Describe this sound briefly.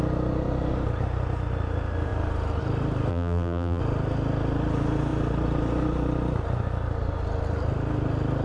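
Motorcycle engine running under way as the bike is ridden, its note stepping up and down several times as the revs change.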